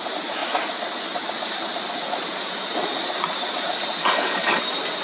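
Steady chorus of forest insects, high-pitched and finely pulsing, with a few sharp clicks in the second half, the loudest near the end.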